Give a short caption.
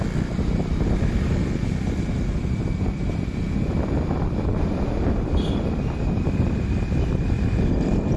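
Steady wind buffeting the microphone over the running rumble of a vehicle, as the camera rides along a road.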